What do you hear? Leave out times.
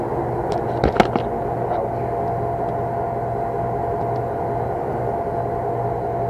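Steady hum of running pump and boiler equipment.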